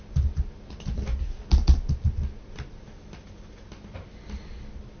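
Computer keyboard keystrokes: a quick irregular run of clicks in the first half, then only a few scattered taps.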